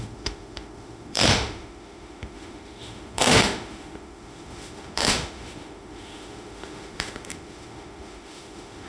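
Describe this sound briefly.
Stitching being pulled out of a cotton kurti's collar seam by hand.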